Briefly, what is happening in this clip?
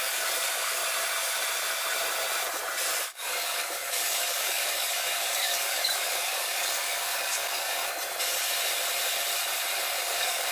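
CNC lathe turning a steel bar supported by a tailstock live center.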